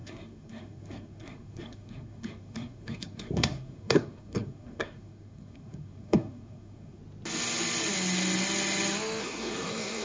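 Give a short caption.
Lego Technic plastic parts clicking and knocking as the car's chassis and steering are worked by hand.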